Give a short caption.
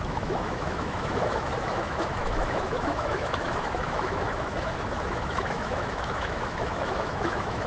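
Shallow river running over a stony cobbled bed.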